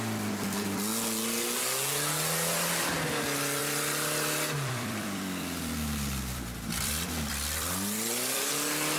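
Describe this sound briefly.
Lifted off-road 4x4's engine revving hard again and again as it churns through deep mud and water.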